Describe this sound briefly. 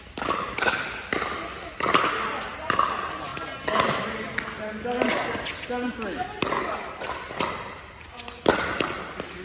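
Pickleball paddles striking a hard plastic pickleball in rallies: sharp pops at irregular intervals, some coming in quick runs. They ring in a large indoor hall over people's voices talking.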